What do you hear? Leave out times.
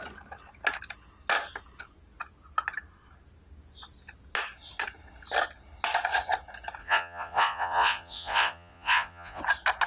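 Plastic toy truck handled and turned over in the hands.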